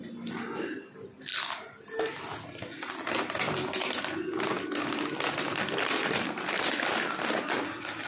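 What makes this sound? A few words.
potato chips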